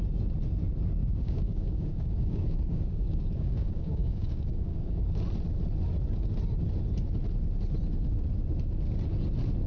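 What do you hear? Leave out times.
Steady loud rumble inside the cabin of an Airbus A320 airliner on its takeoff roll, with the jet engines at takeoff thrust as the plane gathers speed.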